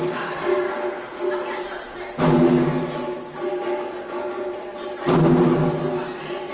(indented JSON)
{
  "title": "Falmouth University, Penryn Campus, Treliever Road, Penryn, Cornwall, UK - Taiko Demonstration",
  "date": "2014-02-06 11:00:00",
  "description": "There was a man demonstrating Taiko drumming in the Performance Centre (Falmouth University). Recorded from 2 floors down through the building.",
  "latitude": "50.17",
  "longitude": "-5.12",
  "timezone": "Europe/London"
}